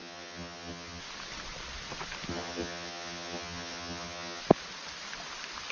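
Steady rain falling, an even hiss scattered with small ticks. A soft low thump comes about three and a half seconds in, and a single sharp click, the loudest sound, about a second later.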